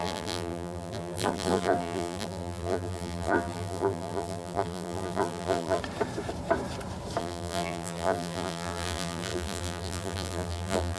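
Scattered light clicks and taps at irregular intervals: hands handling a new spin-on oil filter and knocking against engine parts while it is worked into place on a Caterpillar 259D3's engine.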